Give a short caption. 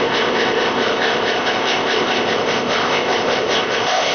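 Kittel-Serpollet steam railcar hissing steam.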